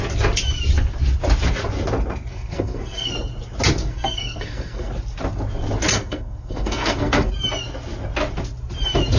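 Knocks and clunks of a spare motorcycle wheel and a dynamic rubber strap being handled against the cargo wall of a van as the wheel is strapped in place, about a dozen irregular knocks with short high chirps in between.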